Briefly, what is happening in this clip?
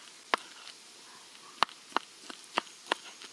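Kitchen knife slicing salted smoked bacon and tapping down onto a plastic cutting board.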